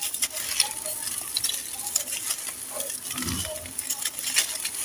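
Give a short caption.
Dry sand-cement lumps crumbled by hand: gritty crunching with many small sharp cracks and the patter of falling grit and powder.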